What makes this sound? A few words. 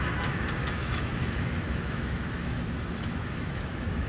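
traffic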